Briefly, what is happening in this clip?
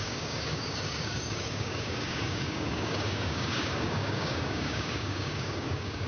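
A train's cars rolling past at close range: a continuous loud rumble of steel wheels on rail, with faint high-pitched wheel squeals now and then.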